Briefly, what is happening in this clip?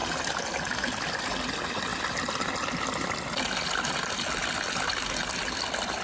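Snowmelt water running and trickling steadily.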